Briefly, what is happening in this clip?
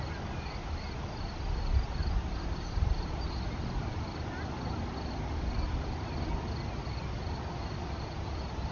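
Wind buffeting the microphone in low gusty rumbles.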